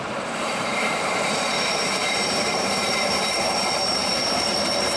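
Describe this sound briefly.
Rhaetian Railway Ge 4/4 I electric locomotive No. 604 arriving with its train, its running growing steadily louder as it nears.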